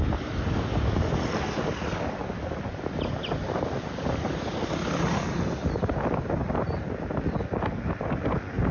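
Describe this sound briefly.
Wind buffeting the microphone of a camera on a moving bicycle, with a rushing road noise.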